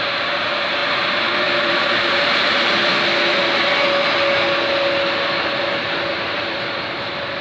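Freight train passing: an E.412 electric locomotive and a string of loaded hopper wagons rolling by on steel rails, a steady rumble with a constant hum underneath. It swells to its loudest around the middle as the wagons go by closest.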